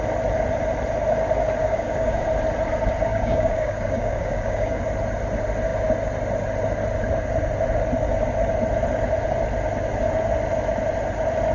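Steady rush of a shallow rocky stream flowing over stones, an even hiss with no breaks.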